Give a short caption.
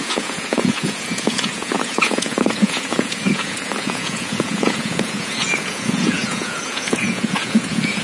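Steady rain falling.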